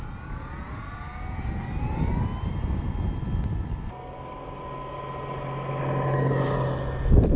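Electric motor and propeller of an FMS Bf 109 RC model plane whining and rising in pitch as it is throttled up for the takeoff run. After a sudden change the whine holds steady while the plane flies. A loud rushing burst comes about seven seconds in, then a few sharp clicks.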